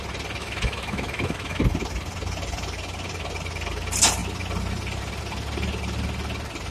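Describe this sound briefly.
Hidromek backhoe loader's diesel engine running steadily while its bucket tips manure into a trailer.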